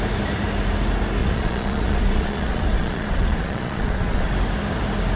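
A steady, unchanging engine hum with a constant low tone over a wash of outdoor background noise.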